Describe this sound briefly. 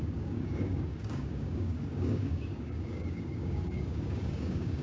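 Many motorcycles riding past in a continuous column, their engines running together in a steady, loud drone.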